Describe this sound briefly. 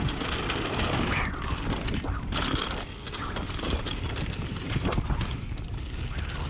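Mountain bike running fast down a rough dirt trail: rushing wind on the microphone and tyre noise, with frequent sharp clacks and rattles as the bike hits bumps.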